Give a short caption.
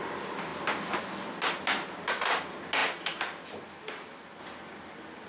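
Handling clicks and knocks from a cable plug being fitted into a camcorder on a microphone-stand arm, with the cable laid across the desk.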